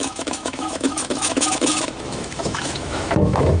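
Hand trigger spray bottle squeezed several times, each pump a click with a short hiss of isopropyl alcohol spraying into the fork lowers, over about the first two seconds. A single dull thump comes near the end.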